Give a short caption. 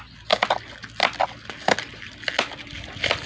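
Kitchen knife slicing green onions on a wooden cutting board.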